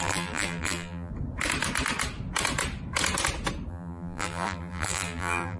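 Magnetic drawing pen pulling small metal beads up into the holes of a plastic magnetic bead board, each bead snapping into place with a sharp click. The clicks come in quick runs of several, with a short pause about three and a half seconds in.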